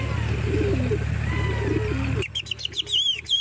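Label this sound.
birds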